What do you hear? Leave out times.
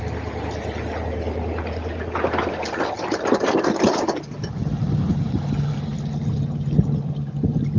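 A motor running with a steady low hum.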